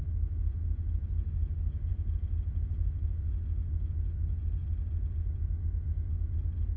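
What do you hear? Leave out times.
Steady low rumble of the ship's engine and machinery on the bridge, with a fine, even pulsing and a faint steady hum of equipment above it.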